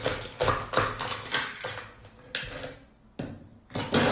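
Ice cubes being dropped into a glass tea-infuser bottle, each landing with a sharp clink; about seven clinks, irregularly spaced, some with a short ring.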